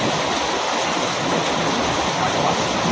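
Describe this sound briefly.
Steady rush of a shallow, fast-flowing river running around the waders.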